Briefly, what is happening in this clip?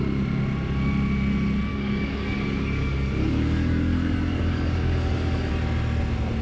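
Quad bike (ATV) engine running under way. Its note rises and falls gently as the speed changes.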